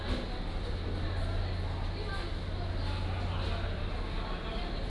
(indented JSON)
{
  "title": "Yuli Station, Yuli Township - In the station",
  "date": "2014-10-08 11:56:00",
  "description": "The station is being renovated",
  "latitude": "23.33",
  "longitude": "121.31",
  "altitude": "137",
  "timezone": "Asia/Taipei"
}